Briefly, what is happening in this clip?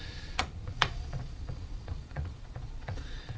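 Screwdriver turning a small bolt in the chainsaw's plastic brake cover: a run of small irregular clicks and light knocks.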